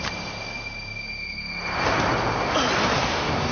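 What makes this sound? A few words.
rushing noise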